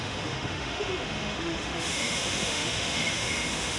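City transit bus approaching through a bus terminal on wet pavement: a steady low engine rumble under general station noise, with a hiss that sets in about halfway through.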